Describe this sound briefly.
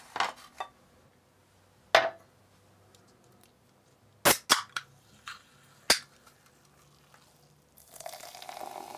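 Crockery clinking as dishes are set on a plastic tray.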